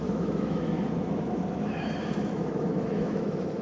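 Steady low rumbling background noise, with a faint short high note about halfway through.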